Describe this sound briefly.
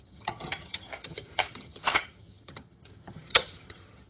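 Irregular metallic clicks and clinks from a ratchet wrench and socket unscrewing the engine's oil pressure sensor, a few of them ringing briefly like metal tapping metal.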